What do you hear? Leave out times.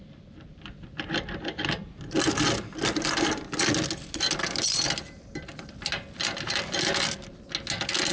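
Heavy steel chain rattling and clinking against the tractor's steel drawbar as it is worked loose and pulled free, in irregular bursts with a couple of heavier clanks.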